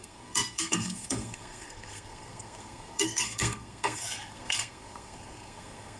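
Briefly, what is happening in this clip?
Metal slotted skimmer clinking and scraping against an enamel saucepan and a plate as boiled dumplings are scooped out of the water: scattered single knocks.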